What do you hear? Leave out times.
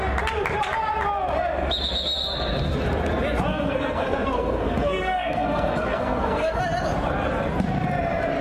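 Players and spectators shouting across a reverberant indoor five-a-side hall, with a few sharp knocks of the ball being kicked.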